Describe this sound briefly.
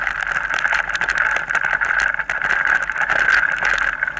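Mountain bike riding over a rough dirt and gravel forest track, heard from a camera on the bike or rider: a steady rattling rumble of tyres and frame with many sharp knocks from bumps.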